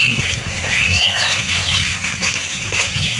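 Small birds chirping with short calls that slide up and down in pitch, several in quick succession, over a low rumble with a few dull thuds.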